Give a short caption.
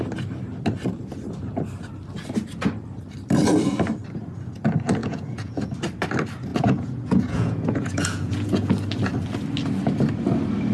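Wooden battens set into right-angle corner clamps on a wooden workbench: scattered clicks and knocks of wood against the clamp jaws and the tabletop, with a few sharper knocks along the way.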